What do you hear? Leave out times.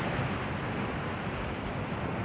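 Ocean surf and wind on the microphone.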